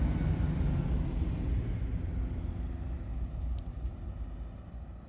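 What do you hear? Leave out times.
Classic diesel lorries driving past one after another, each engine note swelling as it nears and fading as it goes.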